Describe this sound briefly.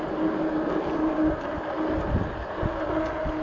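Ecotric 48-volt fat-tire e-bike under way on pedal assist: the motor whines at a steady pitch, with wind rumbling and buffeting on the microphone.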